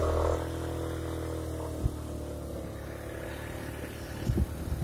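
Motorcycle engine easing off after a burst of revs: the note drops about half a second in and runs on at low revs as the bike rolls along. There is a single knock about two seconds in and a few rattles near the end.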